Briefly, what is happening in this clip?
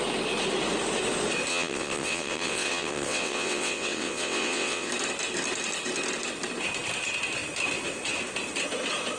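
Borehole drilling rig at work: the drill rod turns in the casing with a continuous rattling clatter over a steady rush of noise, the rig drilling with compressed-air flush through chalk and flint. A faint high whine comes and goes.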